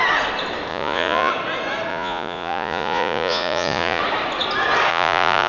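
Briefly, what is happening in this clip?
Live basketball game sound in a gym: the ball bouncing on the hardwood court amid a steady mix of crowd and player voices echoing in the hall.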